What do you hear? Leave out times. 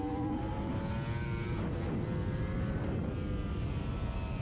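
Yamaha R1 inline-four sportbike engine at racing speed.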